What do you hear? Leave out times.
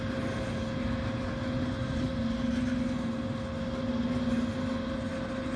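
Freight train of tank cars rolling steadily past a grade crossing: continuous rumble of the wheels on the rails, with a steady tone held underneath.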